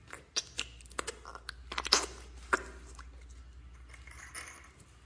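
Clear blue slime squeezed out of its small plastic tub and worked in the fingers, giving a quick run of sticky clicks and pops in the first half, then softer squelching as it is stretched.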